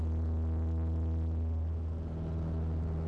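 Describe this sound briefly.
Cessna 172's engine and propeller running at full takeoff power, a loud, steady drone heard inside the cabin.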